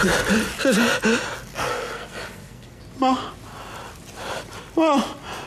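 An elderly woman's short gasping cries of 'ah', two sharp ones falling in pitch about two and a half and four and a half seconds in, after some brief mumbling at the start. She is reacting to the cold from an air conditioner set too cold.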